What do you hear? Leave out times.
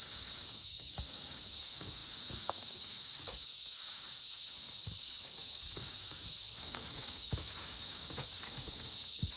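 Steady high-pitched drone of summer cicadas, with footsteps along the trail underneath.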